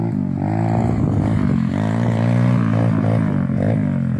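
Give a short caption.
Pit bike engine revving up and down as it is ridden, its pitch rising and falling with the throttle.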